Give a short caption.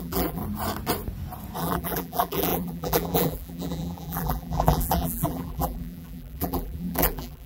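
Fine-tipped ink pen scratching across paper in short, irregular strokes. A faint, low, steady hum runs underneath.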